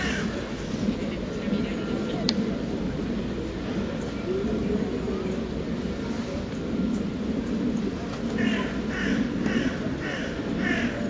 Jardin du Luxembourg - St Sulpice bells from the Roseraie garden
end of the mass bells at noon, with children playing in the sandbox, crows, tennismen, and a plane in the background